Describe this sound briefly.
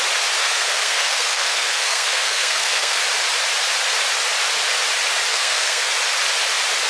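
Waterfall: a steady, even rush of falling water, mostly high hiss with almost no low rumble.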